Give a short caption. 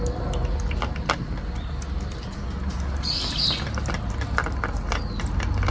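A cat eating from a small plastic bowl: irregular wet chewing and lapping clicks.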